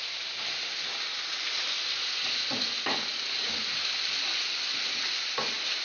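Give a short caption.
Chopped onions and green peppers sizzling steadily in oil in a frying pan, stirred with a wooden spoon that knocks against the pan a few times.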